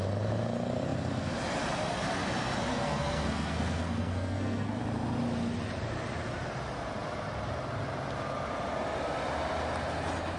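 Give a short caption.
Heavy truck diesel engines as tractor units pull away one after another.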